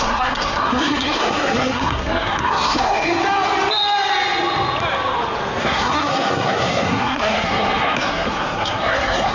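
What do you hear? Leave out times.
Basketball bouncing on a hardwood gym floor in scattered impacts, over the chatter of many voices echoing in a large hall.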